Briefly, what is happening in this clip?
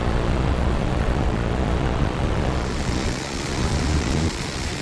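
Iguazu Falls.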